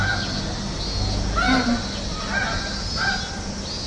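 Short animal calls, about five in four seconds, each brief and level in pitch, over a steady low background hum.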